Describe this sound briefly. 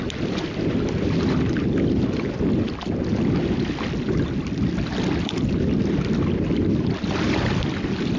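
Wind buffeting the microphone at the seashore, a rough steady rumble.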